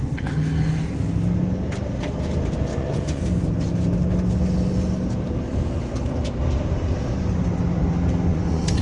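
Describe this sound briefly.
2005 Chevy Silverado 2500HD's 6.0-litre V8 pulling under acceleration, heard from inside the cab with steady road and tyre noise. The engine note climbs and levels off a few times as the truck gathers speed.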